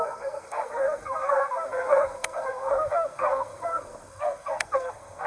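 A pack of foxhounds baying in full cry on a fox's trail: many overlapping, wavering calls that rise and fall, heard from far off across the valley.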